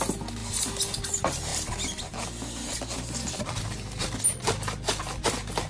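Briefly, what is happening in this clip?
A knife blade sawing through pink foam insulation board, deepening a cut along its edge: irregular scratching strokes with sharp clicks.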